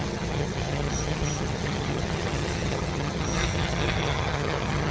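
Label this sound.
ambience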